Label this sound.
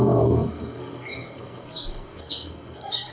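bird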